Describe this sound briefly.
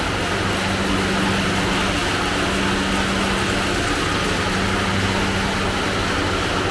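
Steady machine hum over a constant rushing noise, with no clear starts or stops.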